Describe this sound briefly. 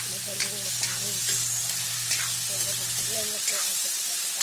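Chopped tomatoes, peppers and garlic sizzling in hot oil in a wok.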